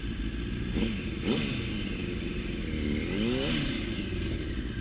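Sportbike engine idling, with two quick throttle blips about a second in and a longer rev rising and falling around three seconds.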